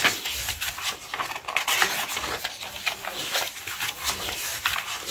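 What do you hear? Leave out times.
Pages of a paperback book being turned by hand: irregular paper rustling and flicking as sheets are lifted and let fall.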